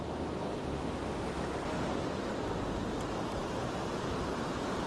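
Ocean surf washing onto the beach: a steady, even rush of breaking waves.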